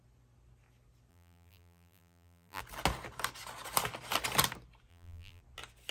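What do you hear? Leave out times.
Packaging and cosmetics being rummaged through by hand.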